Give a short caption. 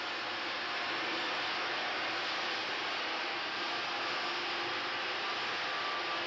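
Métro train running at speed through a tunnel: a loud, steady rushing rumble.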